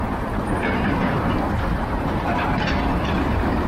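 Fat bike rolling over paving slabs, heard from the handlebars: a steady low rumble of the wide tyres with a few light clicks.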